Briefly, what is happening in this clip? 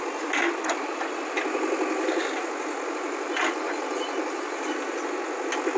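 JCB 3DX backhoe loader's diesel engine running steadily while the backhoe digs.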